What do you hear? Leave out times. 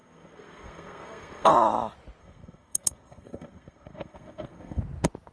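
A person's groaning sigh.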